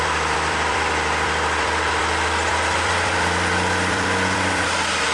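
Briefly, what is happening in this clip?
Diesel engine of a loaded log truck pulling slowly along a dirt road and passing close by, running steadily while its engine note drops and rises a few times as the engine speed changes.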